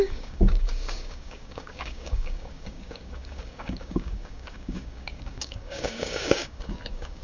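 Close-miked eating sounds: chewing and mouth clicks from a mouthful of food, opening with a short hummed "mm" that rises in pitch, with wooden chopsticks tapping in a glass bowl.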